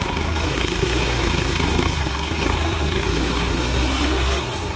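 Single-cylinder motorcycle engine running under way, a steady low drone that drops suddenly about four seconds in as the throttle is eased off.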